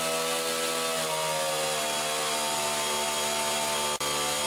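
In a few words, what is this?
rail drill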